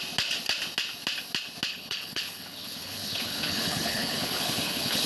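A small hammer tapping the joint of a bandsaw blade clamped in a jointing jig: about ten quick, ringing metal-on-metal strikes about three a second, stopping about two seconds in. A steady hiss then rises.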